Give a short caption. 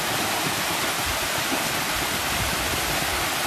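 Waterfall spilling down a mossy rock face and splashing at its base: a steady, close rush of falling water, even throughout.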